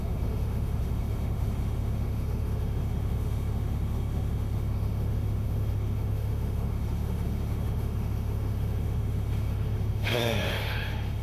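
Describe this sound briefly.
Semi truck's diesel engine idling steadily just after starting, heard from inside the cab.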